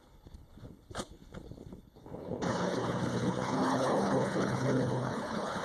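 A jet ski's engine runs steadily with water rushing and spraying around it, cutting in suddenly about two and a half seconds in. Its engine tone fades near the end while the water noise goes on. Before that there are only faint rustles and a single sharp click.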